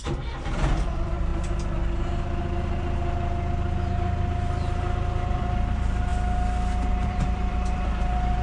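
Ford 7740 tractor's diesel engine heard from inside the cab. It picks up speed about half a second in and then runs steadily, with a constant whine over the drone.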